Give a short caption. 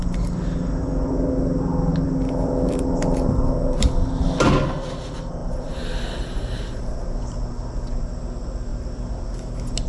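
Hand wire cutters and a wire stripper working on an insulated wire: small clicks and handling noises.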